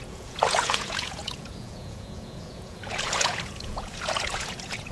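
Shallow water splashing and sloshing in a few short bursts, about a second in and again around three to four and a half seconds in, over a steady low rumble.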